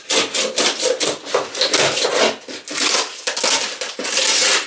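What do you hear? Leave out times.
Clear packing tape being slit with a metal putty knife and peeled off a plywood crate.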